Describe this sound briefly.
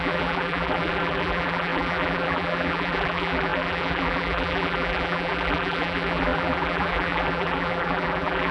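Wind rushing over the microphone of a radio-control Maule model plane's onboard camera, mixed with the plane's propeller noise in flight, loud and steady.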